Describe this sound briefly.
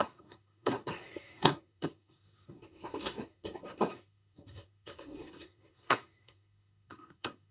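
Plastic bottom cover of a multicooker being twisted loose and lifted off its housing: irregular plastic clicks, knocks and short scrapes, with hands rubbing on the plastic.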